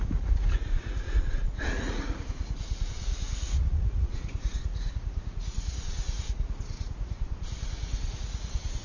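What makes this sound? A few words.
spray can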